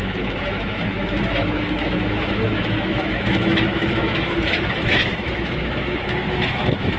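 Bus interior while driving: steady engine drone mixed with road and wind noise through the open window, with a few short rattles from the body and window fittings.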